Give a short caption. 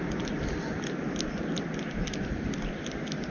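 Low, steady rumble of wind on the microphone, with many faint, irregular light clicks throughout.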